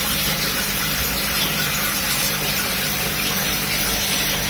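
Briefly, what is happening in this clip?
Aquarium filter running: a steady rush of moving water over a constant low pump hum.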